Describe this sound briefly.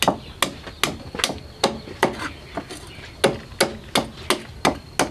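Cleaver chopping a catfish on a wooden chopping block.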